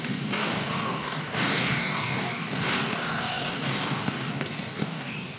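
Basketball bouncing on a hardwood gym floor, a string of thumps at uneven intervals, echoing in a large gym.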